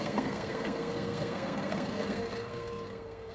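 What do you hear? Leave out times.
Husqvarna Automower 315 robotic mower running over the lawn with its cutting blade spinning.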